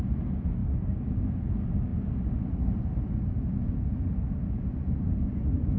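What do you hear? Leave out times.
Steady low rumble and rushing noise inside the cabin of an E6 series Shinkansen running at about 320 km/h.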